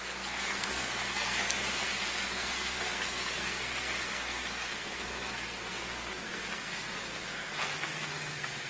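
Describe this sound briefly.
Land Rover Discovery 2's Td5 five-cylinder turbodiesel engine pulling steadily through muddy floodwater, heard from inside the cab, with a continuous rush of water washing against the wheels and underside.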